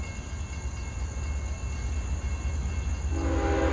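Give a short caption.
Long freight train of autorack cars rolling past, a continuous rumble and rattle of wheels on rail with a thin steady squeal.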